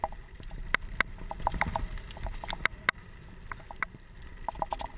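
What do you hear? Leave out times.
Mountain bike clattering down a rough gravel trail: tyres crunching over loose stones, with frequent, irregular sharp knocks and rattles from the bike as it bounces.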